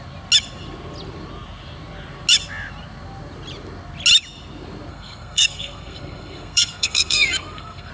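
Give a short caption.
Red-wattled lapwing calling.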